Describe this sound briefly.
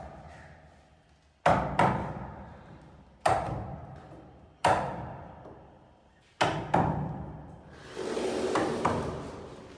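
A hammer striking a chisel held against a wooden panel.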